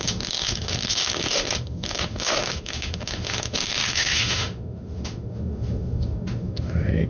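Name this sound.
card pack wrapper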